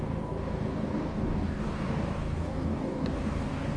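Engine of a high-pressure sewer jetting rig running steadily, an even, unchanging hum.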